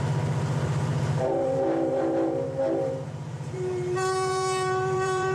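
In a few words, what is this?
train horn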